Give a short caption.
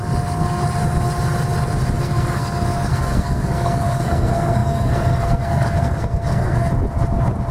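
Union Pacific diesel freight trains passing: locomotives and a long double-stack container train rumbling by.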